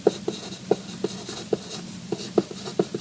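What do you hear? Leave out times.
Marker pen writing on paper: a quick run of short, scratchy strokes and taps as words are written.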